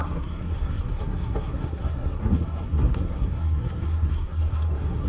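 Fishing boat's engine running with a steady low drone, with one sharp click just under half a second in.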